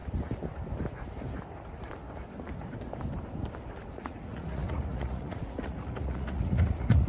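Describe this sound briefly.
Footsteps of a person walking at a steady pace on a paved path.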